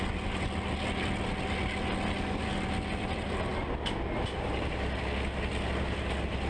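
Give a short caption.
EMD 567 diesel engine of an NZR Da class (EMD G12) locomotive running under power, heard close from the locomotive's front end along with the running noise of the moving train.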